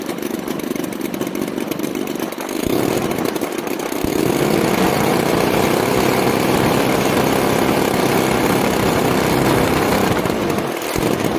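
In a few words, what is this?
model airplane engine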